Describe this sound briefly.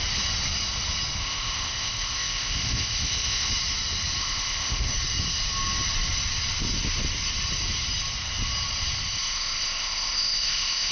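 Amtrak Superliner bilevel passenger cars rolling slowly past.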